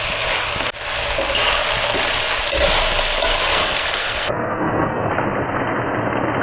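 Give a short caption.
Noodles and vegetables sizzling in a hot pot while a wooden spatula and fork toss and stir them, with a few sharp knocks of the utensils against the pot.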